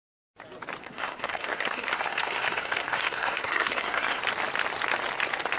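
Applause from a crowd: dense clapping that starts suddenly about half a second in.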